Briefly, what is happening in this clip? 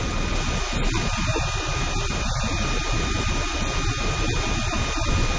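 Steady electrical hum and hiss, with a few thin constant tones running through it.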